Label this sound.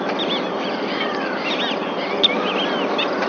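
birds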